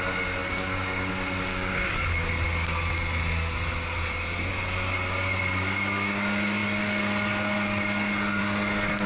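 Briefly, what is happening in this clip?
Kawasaki Jetmate jet boat's two-stroke engine running under way, its pitch rising and falling several times as the throttle is worked, over the steady hiss of the jet's spray and rushing water.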